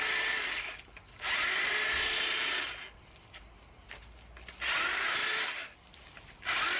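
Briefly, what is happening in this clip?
A handheld corded electric power saw is switched on and off in short bursts.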